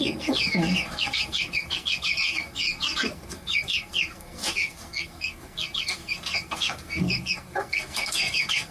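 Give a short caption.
Four-week-old cuckoo Marans chicks peep continuously in a rapid run of short, high cheeps.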